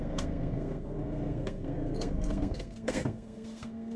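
Race car engine idling, with a few sharp clicks; the low rumble stops about three seconds in, leaving a quieter steady hum.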